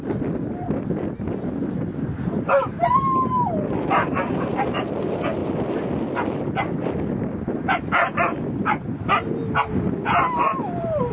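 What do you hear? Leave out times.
Siberian huskies vocalizing in play.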